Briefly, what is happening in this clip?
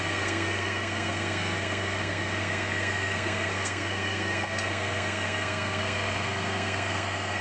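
Military diesel vehicle engine idling steadily.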